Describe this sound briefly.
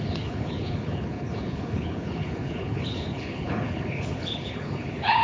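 Four short, loud, pitched animal calls.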